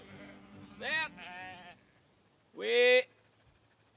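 Sheep bleating: a few separate bleats from the flock, the last and loudest about three seconds in.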